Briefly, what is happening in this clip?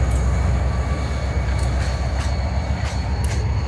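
NYSW 3618, a Susquehanna diesel freight locomotive, pulling covered hoppers past and away.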